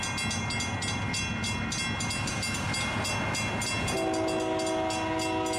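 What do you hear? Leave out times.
Locomotive air horns sounding at railroad grade crossings: four separate chord blasts.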